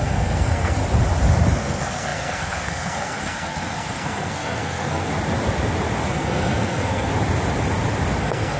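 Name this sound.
wind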